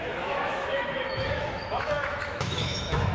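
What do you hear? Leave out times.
Volleyball rally in an echoing gym: players' voices calling, with several sharp hits of the ball.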